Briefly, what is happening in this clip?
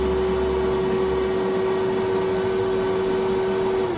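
Electric air-mattress pump running steadily with a constant whine.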